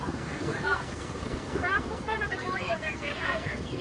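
Open-sided safari truck driving along a rough dirt track: steady engine and road noise with wind buffeting the microphone, and indistinct voices over it.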